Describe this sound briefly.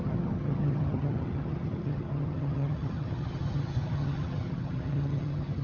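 Street traffic: motor vehicles driving past, their engines rising in pitch as they pull away, several times over a steady traffic hum.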